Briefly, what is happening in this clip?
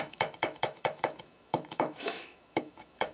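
Small Perfect Medium ink pad dabbed again and again onto a stencil over cardstock.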